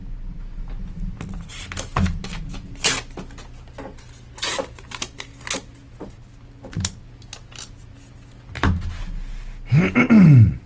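Hands handling Leaf Metal Football trading cards: a run of short snaps and rustles of cards being flicked and sorted. About nine and a half seconds in comes the loudest sound, a brief rasping squeak that slides down in pitch.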